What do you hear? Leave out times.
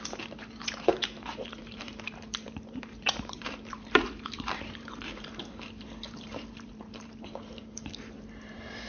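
Close-miked eating sounds of two people eating rice with kadhi and dal by hand: chewing, smacking mouth sounds and short crunches, with many irregular clicks. A steady low hum runs underneath.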